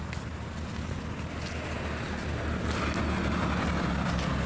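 A vehicle passing on the road: a steady low rumble that swells about three seconds in and eases near the end, with a few faint clicks.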